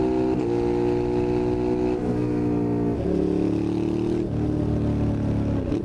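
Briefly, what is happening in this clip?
Ducati Monster 821's L-twin through a QD slip-on muffler, heard from the rider's seat. It runs hard at speed with a few gear changes.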